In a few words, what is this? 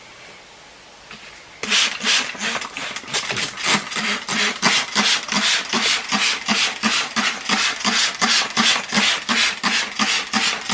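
spray bottle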